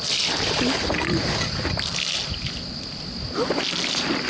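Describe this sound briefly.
Insects trilling steadily on one high, unbroken note, with a few short, faint calls or rustles over it.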